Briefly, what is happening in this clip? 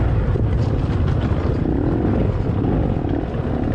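Dirt bike engine revving, rising and falling in pitch again and again as the throttle is opened and closed through the gears.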